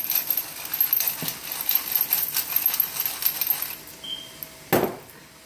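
Pepper mill being twisted over the pot, a rapid run of small gritty clicks for about four seconds. One loud sharp knock about four and a half seconds in.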